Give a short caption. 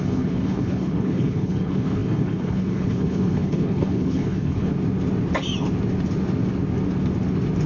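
Cabin noise inside a taxiing Airbus A330-300 (Rolls-Royce Trent 700 engines): a steady low rumble with a constant hum.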